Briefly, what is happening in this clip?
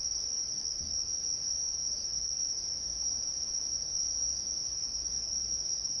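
Crickets chirping as a steady, unbroken high-pitched trill.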